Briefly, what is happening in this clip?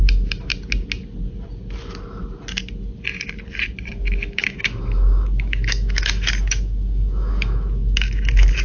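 Small hard-plastic doll and its rigid snap-on plastic dress handled between fingers: several bursts of quick, light plastic clicks and rattles as the dress is worked onto the doll.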